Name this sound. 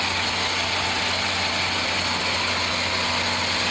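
tractor engine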